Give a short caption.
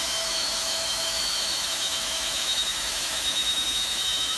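Boeing 757-200 jet engines whining at taxi power as the airliner rolls and turns, a high steady whine throughout.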